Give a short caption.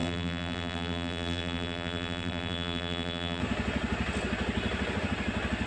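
TVS Ntorq 125's single-cylinder four-stroke engine idling with an even, steady beat just after a full rebuild. It runs smoothly with no knocking or rattling, a sign that the timing chain and tappets are set right; the mechanic calls it a first-class, silent sound.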